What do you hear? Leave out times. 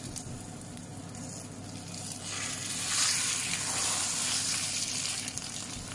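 Egg sizzling as it fries in a pan, a steady hiss.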